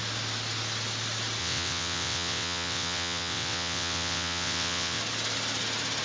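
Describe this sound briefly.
Machinery running steadily, with a strong low hum over a broad rushing noise.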